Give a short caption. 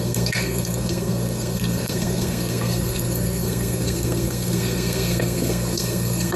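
Calzones deep-frying in canola oil at about 425 °F: a steady bubbling hiss with scattered small pops and crackles.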